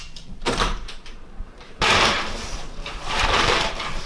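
Curtains being dragged along their rail, then a window being opened: bursts of rustling, sliding noise, thickening into a longer scrape about halfway through.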